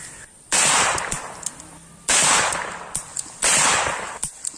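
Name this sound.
revolver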